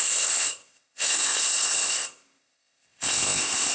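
Cordless impact driver hammering a bolt in, in three bursts with short pauses between.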